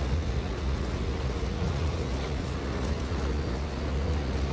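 Steady outdoor road-traffic rumble, heaviest in the low end, with a faint steady hum running through it.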